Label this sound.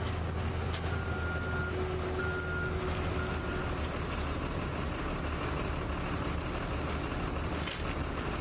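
construction machinery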